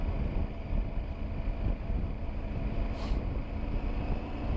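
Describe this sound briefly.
Motorcycle riding at road speed: heavy wind rumble on the helmet microphone over a steady engine drone.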